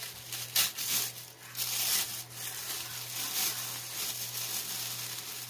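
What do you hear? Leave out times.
Tissue paper rustling and crinkling as a wrapped gift is opened by hand.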